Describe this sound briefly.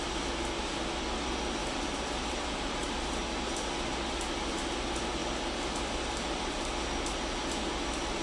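Steady machinery noise of a ship's engine room.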